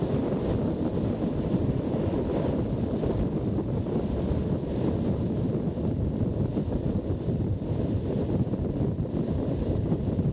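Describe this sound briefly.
Loud, steady wind rush buffeting a helmet-camera microphone on a moving Junak M12 Vintage 125 motorcycle, with road and engine noise blended in beneath.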